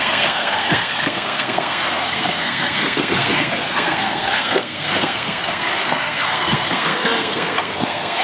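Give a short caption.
Radio-controlled model buggies racing around the track, their motors and tyres making a steady mixed noise, with a few short sharp knocks.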